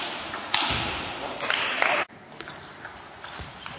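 Loud hall noise with voices for about two seconds, cutting off suddenly, then quieter with sharp, scattered clicks of a table tennis ball on bats and table.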